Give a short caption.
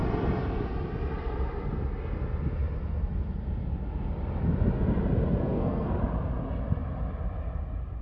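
Airplane taking off.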